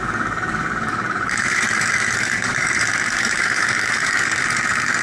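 Toy pop-pop boats with cooking-oil-fired boilers running in water troughs, giving a rapid, even, cricket-like putter. The sound grows louder and fuller about one and a half seconds in, as a second boat puts along beside the first.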